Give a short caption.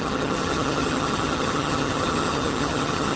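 Fire engine's engine running steadily at a constant speed, an unchanging hum heard from inside its cab.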